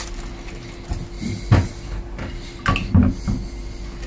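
A few faint soft knocks and scrapes of a spoon scooping frozen vanilla ice cream out of a metal tin and setting the scoop into a glass bowl, over a faint steady hum.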